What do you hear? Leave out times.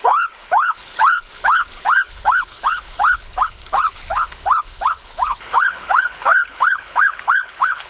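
River water running.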